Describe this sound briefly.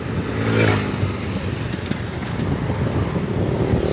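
Wind buffeting the microphone of a phone on a moving bicycle: a steady low rushing rumble.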